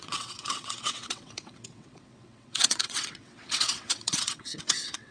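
Grey plastic Lego plates clicking and clattering against each other as a handful is set down and spread out, in several short clusters of clicks.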